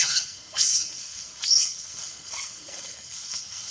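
Young macaque giving three short, high-pitched calls in the first two seconds, each rising and then falling in pitch, followed by a few fainter calls.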